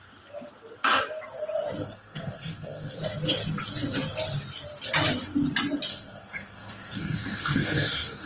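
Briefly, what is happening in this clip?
Metal spatula scraping and clinking against an aluminium wok while stirring melting butter. Sharp taps come now and then.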